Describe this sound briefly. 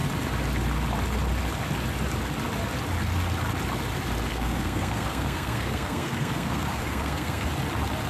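Water splashing steadily into a swimming pool, a continuous even patter with no break.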